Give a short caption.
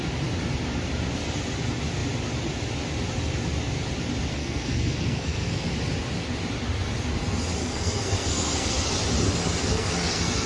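Jet airliner engine noise: a steady rumble as an Airbus narrowbody lands and rolls out.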